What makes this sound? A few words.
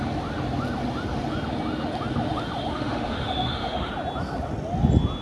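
siren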